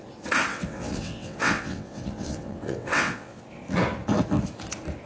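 Origami paper being folded in half and creased by fingers: several faint, short crinkles and rustles, roughly one a second.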